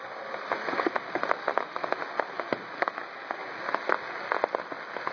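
Fireworks crackling: a dense, irregular run of sharp pops and snaps over a steady hiss.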